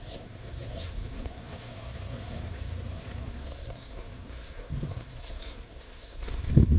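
Outdoor ambience of short, repeated high chirps from birds or insects and faint soft calls over a low rumble. There are a few loud low thumps about five seconds in and near the end.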